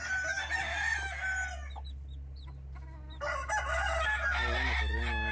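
Rooster crowing twice, two long crows of about two seconds each with a pause of about a second and a half between, over a steady low hum.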